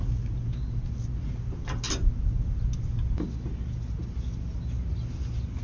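Steady low rumble under a few sharp metal clicks from hand work on a turbo wastegate, as its cover is lined up over the spring. The clearest click comes about two seconds in and another about three and a half seconds in.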